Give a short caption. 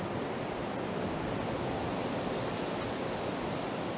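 Steady rush of sea surf on the beach, with no distinct waves or other events standing out.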